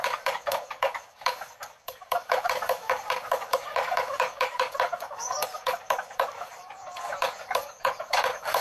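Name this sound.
cleaver chopping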